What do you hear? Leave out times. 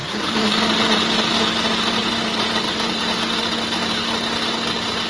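Electric kitchen blender running in three bursts with short pauses between them.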